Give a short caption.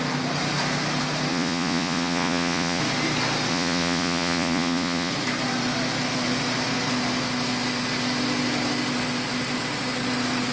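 Small portable petrol engine running steadily at a constant speed, a loud, even hum.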